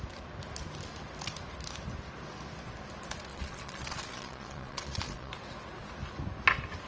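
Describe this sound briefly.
Plastic wrapping and cardboard packaging rustling and crinkling as tempered-glass screen protectors are handled.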